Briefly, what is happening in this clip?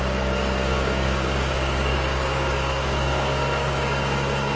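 UltiMaker Sketch Sprint 3D printer running its automatic vibration-test calibration, its motors shaking the print head and gantry: a steady mechanical hum made of several low tones with a faint high whine above. This is a normal calibration step, not a fault.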